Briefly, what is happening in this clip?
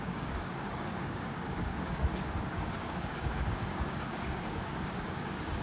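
Steady rushing background noise with a low rumble, and a few soft low thumps.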